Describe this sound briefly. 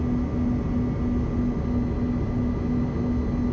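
Cabin noise inside a Bombardier CRJ-200 regional jet descending on approach: a steady rush of airflow with the hum of its rear-mounted GE CF34 turbofan engines and a constant droning tone.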